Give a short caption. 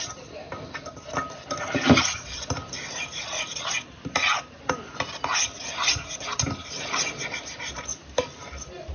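A doll fork stirring slime in a small stainless-steel pot, with irregular clinks and scrapes of the fork against the metal sides and bottom.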